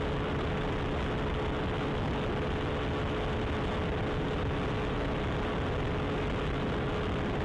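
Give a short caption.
Motorcycle engine running on the road under heavy wind and road noise.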